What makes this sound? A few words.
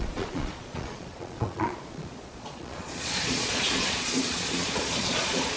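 water tap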